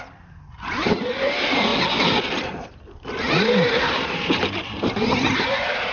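Radio-controlled monster truck motors revving, their whine rising and falling in pitch as the throttle is worked. The sound drops away briefly about half a second in and again about three seconds in.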